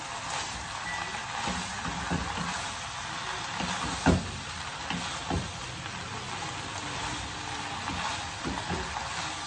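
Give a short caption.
Rice noodles and cabbage sizzling in a hot pan on a gas stove while being stirred and tossed with a metal spatula and a wooden spoon, with a steady hiss. A few knocks of the utensils against the pan.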